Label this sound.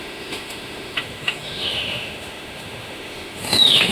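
bird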